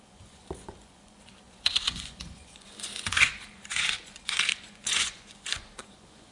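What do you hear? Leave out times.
A steel melon baller twisting into a firm peeled peach and scooping out balls of the crisp flesh. It makes short, crisp scraping strokes in three bouts of several quick scrapes each, with pauses between.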